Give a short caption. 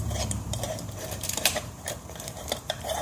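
Small glass jar clinking and clicking against a solar LED light's housing as it is fitted over the LEDs as a diffuser, in many short irregular clicks.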